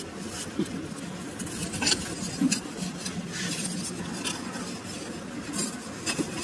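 Short sections of PVC pipe being set down and shifted on sandy soil: soft scraping and rubbing with a few light knocks.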